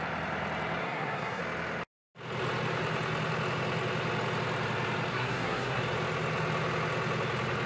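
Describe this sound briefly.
Engine of a John Deere farm tractor with a front loader running steadily, heard close up from the driver's seat.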